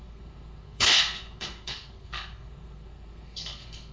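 .177 air gun firing a pellet: one sharp shot about a second in, followed by several fainter clicks and knocks.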